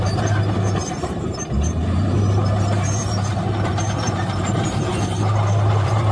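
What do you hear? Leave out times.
A dump truck's diesel engine running as it tips soil from its raised bed.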